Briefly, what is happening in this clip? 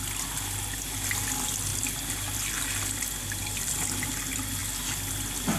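Tap water running steadily into a sink, splashing over an iceberg lettuce leaf being rinsed by hand.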